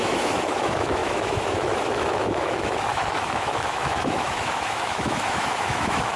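Steady rushing of a large waterfall and its rocky river, with wind buffeting the microphone. A few short low thumps come through.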